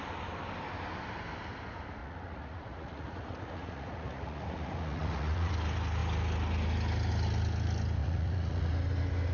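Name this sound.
passenger train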